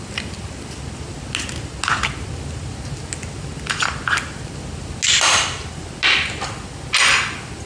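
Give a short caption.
Small round plastic pots being pulled open and handled, giving a series of sharp plastic clicks and clacks.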